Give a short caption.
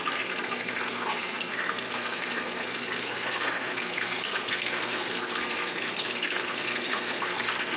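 Aquarium sump with water splashing and gurgling as it falls from the PVC drain pipes into its glass chamber, over a steady low hum.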